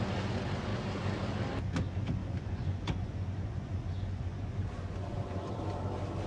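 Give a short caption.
A van driving: steady engine and road noise with a low hum.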